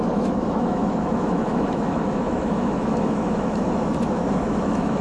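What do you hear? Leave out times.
Steady engine and road noise inside a semi-truck's cab at highway speed.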